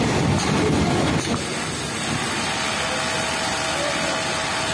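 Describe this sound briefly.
Yamato cylinder-bed flatlock industrial sewing machine running at speed as it stitches a T-shirt bottom hem.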